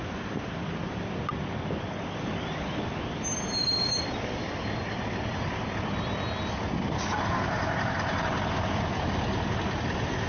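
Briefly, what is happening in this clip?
City road traffic recorded through a smartphone microphone: a steady low rumble of passing cars and vans.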